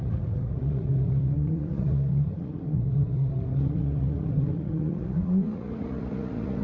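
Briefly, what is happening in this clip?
Turbocharged Scion tC four-cylinder engine heard from inside the cabin at race pace, holding a fairly steady note through the corners.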